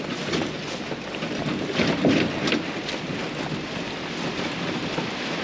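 Footsteps crunching through dry, flattened grass, with an irregular rustling crackle that is busiest about two seconds in.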